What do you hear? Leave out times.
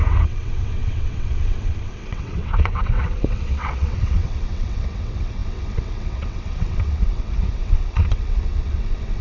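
Small aluminium motorboat running at speed, with wind buffeting the microphone over the rush of spray off the hull.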